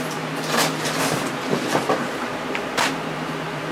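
Indoor room tone with a steady low hum, broken by a few short soft knocks or rustles, the sharpest about three seconds in.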